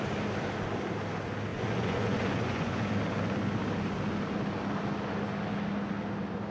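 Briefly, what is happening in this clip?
Marine One, a Sikorsky VH-3D Sea King helicopter, climbing away after lift-off.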